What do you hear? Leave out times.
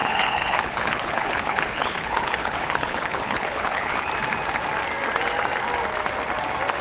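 Large audience applauding.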